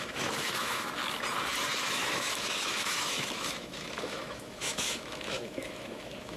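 Plastic forks scraping and tapping in paper food bowls, with a rustling scrape strongest in the first half and fainter ticks after.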